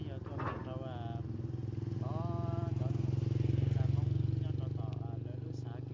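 A motorcycle engine passing nearby, its low hum growing louder to a peak about four seconds in and then fading.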